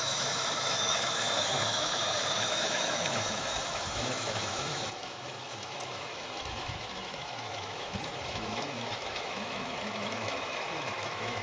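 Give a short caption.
Small garden-railway model trains running on the track: a faint motor whirr and wheel rattle.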